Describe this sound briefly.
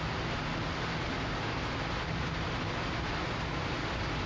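Steady, unchanging rushing noise with a low rumble underneath, with no distinct events.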